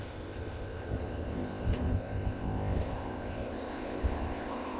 Soundscapes > Urban
A tram passing the recorder in a roundabout. The sound of the tram accelerating can be heard. Recorded on a Samsung Galaxy A54 5G. The recording was made during a windy and rainy afternoon in Tampere.